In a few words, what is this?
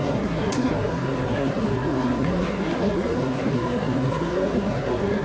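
hum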